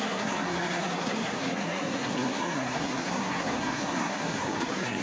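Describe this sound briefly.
Stainless-steel soybean dehulling machine running under a steady motor hum.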